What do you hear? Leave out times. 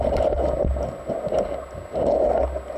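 Underwater sound of a scuba diver's breathing.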